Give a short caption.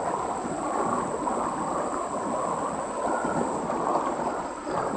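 Shallow rocky stream flowing over stones and small riffles: a steady, even rushing and babbling of water.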